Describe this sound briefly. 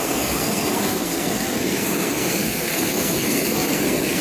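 Steady rush of water spilling over the top of an overflowing stone water tank and falling to the ground.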